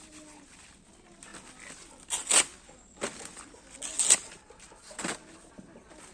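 Water hyacinth being chopped with a blade: a run of about five short, sharp chops, roughly a second apart, in the middle of the clip.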